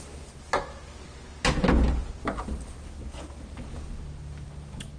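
A closet door being shut: a light click, then a heavier thump about two seconds in, followed by a couple of soft knocks.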